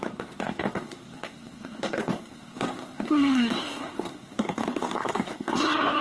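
Plastic toy packaging and cardboard being handled: clicks, rustles and crinkles as a T-Rex toy is worked out of its box. A short falling pitched sound comes about halfway through, and a louder pitched sound near the end.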